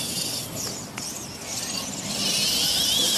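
Electric motors of radio-controlled Clod Buster monster trucks whining as they race over grass, the whine wavering up and down in pitch and loudest in the second half, with two short knocks.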